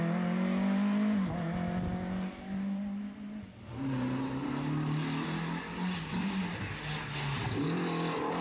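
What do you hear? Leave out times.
Renault Clio RS Cup's four-cylinder engine revving hard and dropping back again and again as the car accelerates and brakes between slalom cones.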